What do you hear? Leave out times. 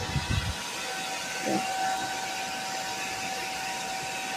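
Hand-held hair dryer running steadily close to the hair: a rush of air with a steady whine.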